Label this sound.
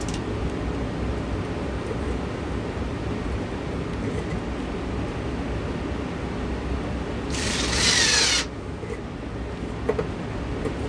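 power screwdriver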